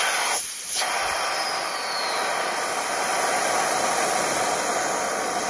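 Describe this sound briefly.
Air hissing out of a motorcycle tire's valve stem as the valve core is unscrewed.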